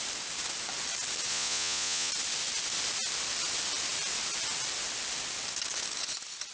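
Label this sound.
microphone hiss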